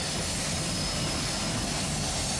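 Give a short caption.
Norfolk Southern freight train passing close, its wheels rolling steadily on the rails.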